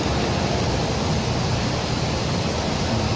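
Large aluminium pan of cabbage and beans boiling on a burner, giving a steady, even rushing noise.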